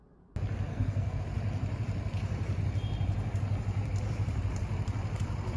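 Near quiet for about half a second, then a sudden cut to a loud, steady low rumble of outdoor noise picked up by a phone microphone on the move.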